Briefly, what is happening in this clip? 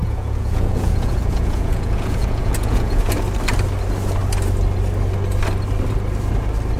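Jeep Wrangler TJ with its 4.0-litre straight-six driving along a rough road: a steady low engine and road rumble, with a few short knocks and rattles as it goes over bumps.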